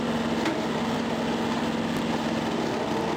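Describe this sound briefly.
John Deere 650 compact tractor's three-cylinder diesel engine running steadily under load while its bush hog rotary cutter chops and crunches through dense overgrown brush.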